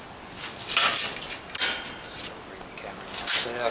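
Steel trolley frame and handle clinking and rattling as they are handled, with a sharp metallic click near the middle.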